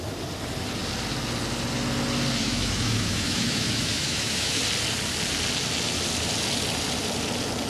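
Mercedes-Benz coach bus driving slowly up: a low engine rumble under a steady hiss of tyres and air that swells through the middle.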